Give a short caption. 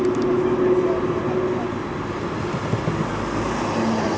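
City street ambience: steady traffic noise mixed with indistinct voices of a small group.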